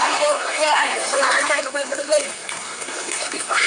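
A group of young people chattering and calling to one another, with several voices overlapping. One voice rises sharply near the end.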